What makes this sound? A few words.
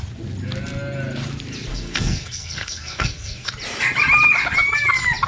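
animal call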